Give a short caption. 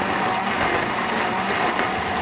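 Countertop blender running steadily, grinding chillies, onion and garlic into a thick seasoning paste.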